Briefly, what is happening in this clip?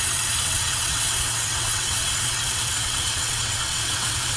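A steady low hum with a few faint clicks.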